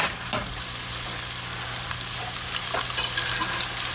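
Breaded onion rings deep-frying in hot oil, a steady sizzle throughout. Two sharp clacks near the start are the loudest sounds.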